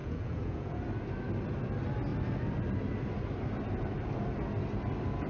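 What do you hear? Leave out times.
Bulldozer's diesel engine running steadily under load, heard from inside the cab as a loud, deep drone, with a faint whine gliding up and down above it.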